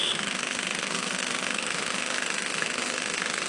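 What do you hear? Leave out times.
Garden tractor engine running hard under load while dragging a weight-transfer pulling sled. It runs loud and steady.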